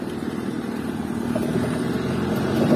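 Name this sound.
vehicle engine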